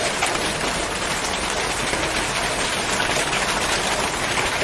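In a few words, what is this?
rain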